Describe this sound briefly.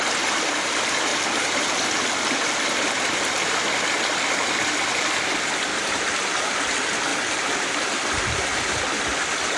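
Shallow river water rushing and gurgling over rocks in a small rapid: a steady, even rush.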